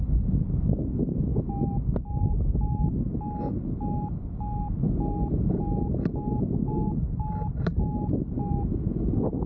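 Paragliding variometer beeping in short, evenly spaced pulses, about two to three a second, from about two seconds in until shortly before the end: the sign that the glider is climbing in lift. Under it, strong wind rush on the microphone, with a few sharp clicks.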